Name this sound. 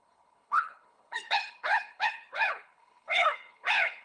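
parakeet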